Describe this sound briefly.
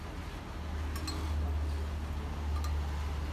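Milk tea being pulled: poured in a long stream from one stainless steel mug into another, splashing into the lower mug, with a few light metallic clinks of the mugs. A steady low rumble runs underneath.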